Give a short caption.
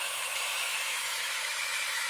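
Handheld gas torch flame, a steady roaring hiss, heating the aluminium engine case of a BMW R90/6 boxer to about 275 degrees so it expands enough to pull the front bearing carrier.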